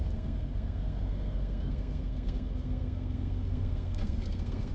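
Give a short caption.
Scania N230 bus's diesel engine running under way, heard on board, its note rising and falling as the bus drives.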